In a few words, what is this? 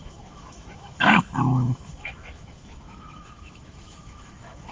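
dog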